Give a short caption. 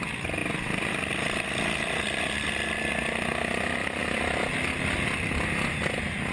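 Racing lawn mower engine running at high revs under load, heard from on board the mower.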